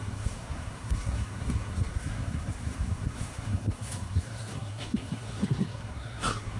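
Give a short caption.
A litter of young puppies eating together from a plastic multi-bowl feeder: faint, scattered slurping, chewing and snuffling sounds with small clicks, over a steady low hum.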